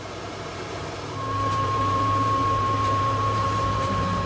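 CNC milling machine's Z-axis drive motor jogging the head upward at rapid speed: a steady motor whine that starts about a second in, over a constant low hum.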